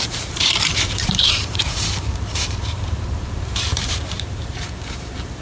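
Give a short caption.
Utility knife blade scoring along drawn gill lines in a carved wooden lure body: short scratchy cuts and light clicks at irregular intervals.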